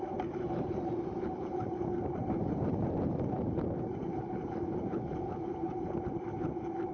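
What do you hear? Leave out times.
TerraTrike recumbent trike rolling along an asphalt path, its chain drivetrain and tyres making a steady whirring hum with a fine, fast rattle.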